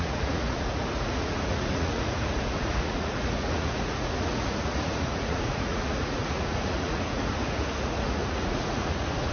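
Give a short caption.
Floodwater of the South Esk River rushing through whitewater rapids over rocks: a steady, unbroken rush of water.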